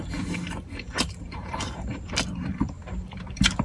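A person chewing a large mouthful of Big Mac with the mouth closed. It is faint, near silence, with a few soft wet clicks and smacks scattered through it.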